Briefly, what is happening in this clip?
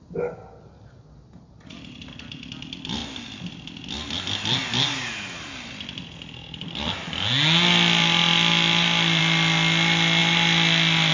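Two-stroke chainsaw started and run up: a few revs.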